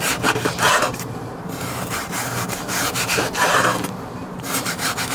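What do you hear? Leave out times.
A large knife slicing half-frozen beef thinly on a wooden cutting board.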